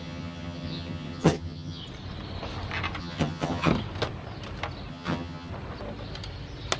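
Small scattered clicks and taps of a screwdriver backing screws out of the plastic bottom case of a Texas Instruments TI-99/4A computer, with screws set down on a wooden tabletop. One sharp knock about a second in is the loudest sound.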